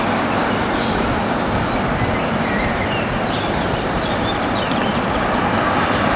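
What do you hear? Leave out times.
Birds chirping in short, quick high calls over a steady outdoor background hiss.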